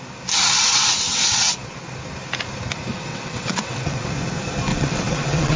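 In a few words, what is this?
compressed air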